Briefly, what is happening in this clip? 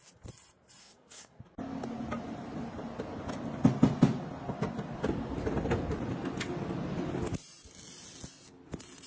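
Car body-repair work sounds in short bursts: several spells of hissing crackle.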